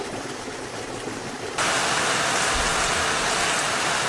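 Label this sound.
water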